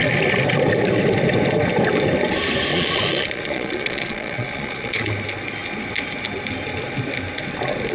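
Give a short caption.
A scuba diver's regulator breathing, heard underwater through a GoPro dive housing.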